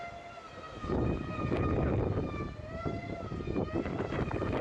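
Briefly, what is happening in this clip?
A traditional Bermuda kite's hummer droning in the wind, high overhead: one steady pitched tone that wavers slowly up and down.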